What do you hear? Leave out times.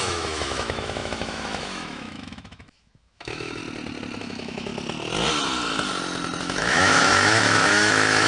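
Quad bike engine running under way, its pitch rising as it accelerates and dipping at each gear change.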